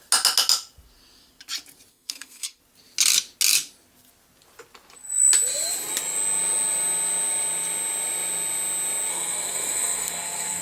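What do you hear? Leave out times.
Tools clicking and scraping against the shredder's metal cutters as sticky goo is picked off, in short irregular bursts.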